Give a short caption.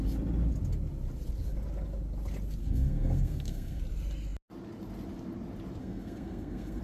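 A parked vehicle's engine idling with a steady low rumble, heard from inside the cab.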